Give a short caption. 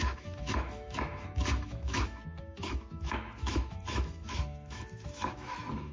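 Chef's knife slicing the white stalk of a Korean green onion on a bamboo cutting board.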